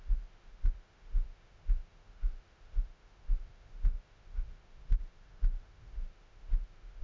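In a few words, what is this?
footsteps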